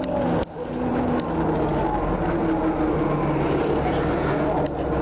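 City bus engine and drivetrain running, heard from inside the bus, with road noise; the engine drone's pitch glides and settles as the bus changes speed.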